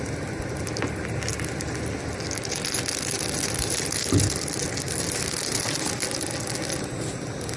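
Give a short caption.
Hot melted pine sap crackling and sizzling as it is poured from a small pan into the canoe's bottom seam to plug a leak.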